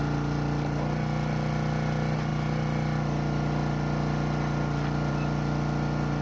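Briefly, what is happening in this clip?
Champion 27-ton log splitter's small single-cylinder gas engine running steadily.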